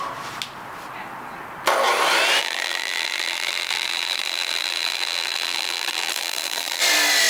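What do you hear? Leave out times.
Abrasive chop saw cutting steel tubing.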